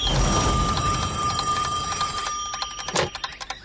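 Old rotary telephone's bell ringing with a rapid metallic clatter, stopping about three seconds in with a click as the handset is lifted.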